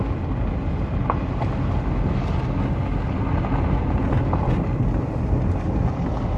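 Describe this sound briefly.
Car driving on a gravel road, heard from inside the cabin.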